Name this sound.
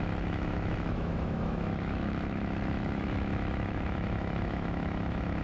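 motorcycle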